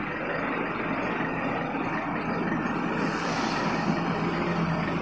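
Heavy Ashok Leyland truck's diesel engine running as the truck drives slowly past close by, with a brief hiss about three seconds in.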